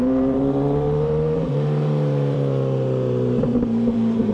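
MV Agusta F4 sport bike's inline-four engine under way at low speed. The revs climb, then step about one and a half seconds in, as at a gear change, then sink slowly as the bike slows. They drop again near the end.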